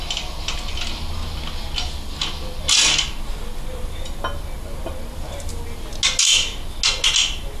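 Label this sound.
ratchet wrench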